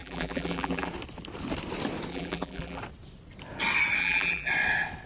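Scattered crackling and rustling, then near the end a single short red junglefowl crow of about a second, in two parts, the second lower in pitch.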